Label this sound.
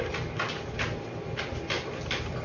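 dog licking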